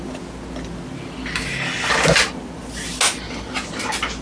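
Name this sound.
object handling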